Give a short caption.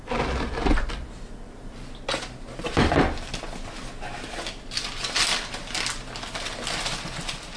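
Dry floor-leveler powder poured and scooped into a plastic bucket, with rustling, hissing pours and the container knocking against the bucket.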